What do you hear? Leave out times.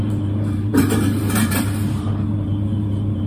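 A steady low mechanical hum, like a running room appliance.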